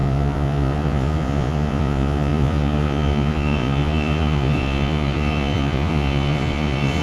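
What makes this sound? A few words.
electric train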